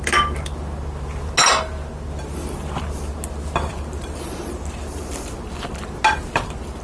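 A wooden spoon stirring a thick, chunky filling of diced cheese, ham and salami with raw eggs in a glass bowl: quiet scraping, with a few sharp clinks against the glass, the loudest about one and a half seconds in.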